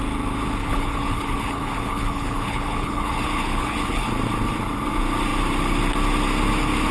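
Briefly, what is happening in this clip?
A Suzuki DR-Z400's single-cylinder four-stroke engine running at road speed, heard from the rider's helmet with wind noise over the microphone. The engine note shifts a few times as the speed changes, climbing again late on.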